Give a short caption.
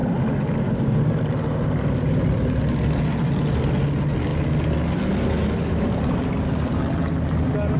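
Hobby stock race cars running on the track, a loud, steady engine drone from several cars at once.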